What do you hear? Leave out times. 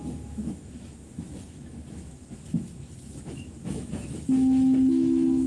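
Steady low rumble inside a moving passenger train carriage.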